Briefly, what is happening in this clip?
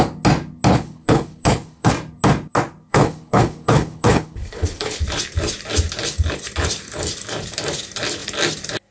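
Small cross-peen hammer striking steel, driving a pin into a breast drill's gear assembly.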